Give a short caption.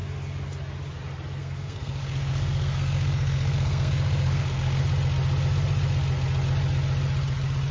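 Porsche 993 Carrera S's air-cooled flat-six engine idling steadily.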